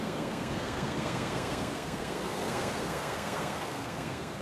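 Sea waves washing in a sea cave: a steady rushing wash that swells a little around the middle.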